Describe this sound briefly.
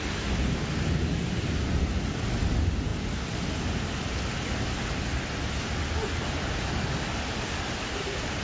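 Heavy tropical rain pouring down onto the street and pavement, a loud steady hiss.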